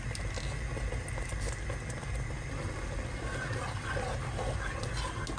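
Spatula stirring and scraping thick chili and spice paste in a pot on the stove, starting about halfway in, with light patter before it and a steady low rumble underneath.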